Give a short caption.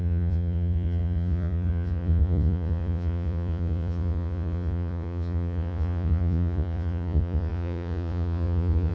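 Car engine and road noise heard from inside a moving car: a steady low drone that rises and falls slightly with the drive.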